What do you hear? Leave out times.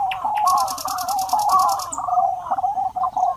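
White-breasted waterhen calling.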